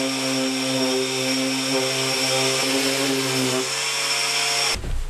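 Random orbital sander running on plywood, hooked up to a dust extractor: a steady whirring hum with a high whine. Part of the hum drops away about three and a half seconds in and the sound cuts off abruptly about a second later, followed by a few knocks.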